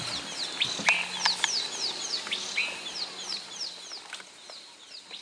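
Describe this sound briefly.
African wild dogs twittering while feeding at a kill.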